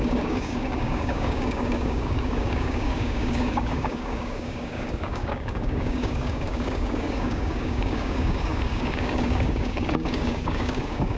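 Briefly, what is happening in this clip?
Mountain bike rolling fast down a rough, rocky downhill trail: continuous rattle and tyre noise over the ground, with a steady drone throughout and rumble of wind on the camera microphone.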